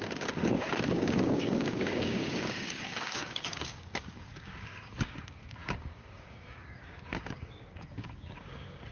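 Kick scooter rolling along a path: a rumbling hiss of the wheels with rattles and clicks, fading out about three and a half seconds in. After that, a few separate sharp knocks.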